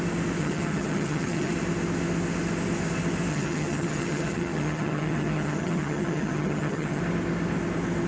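Excavator's diesel engine running steadily: a loud, even hum with a low, regular throb underneath.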